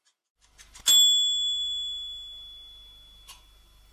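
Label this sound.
bell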